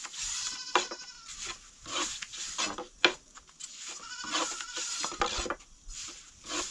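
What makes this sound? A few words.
goat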